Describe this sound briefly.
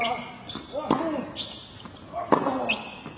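Tennis rally on a hard court.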